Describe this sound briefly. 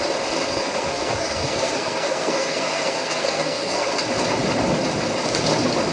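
Thunderstorm ambience.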